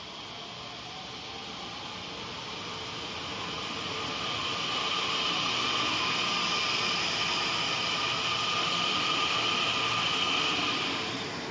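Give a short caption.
ITX-Saemaeul electric multiple unit pulling slowly into the platform and rolling past close by, its wheels rumbling steadily on the rails.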